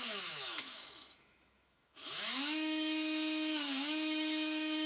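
Small toy DC motor and plastic gearbox whining under battery power. The whine winds down and stops soon after the start, then about two seconds in it spins up again to a steady whine that dips briefly near the middle.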